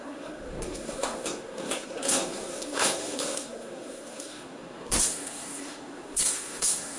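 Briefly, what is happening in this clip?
Steel pieces clanking and clattering as they are handled, with sharp knocks at uneven intervals.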